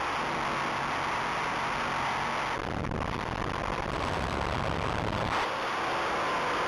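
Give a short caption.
Top Fuel dragster heard from inside the cockpit: a loud, unbroken mix of engine and rushing air.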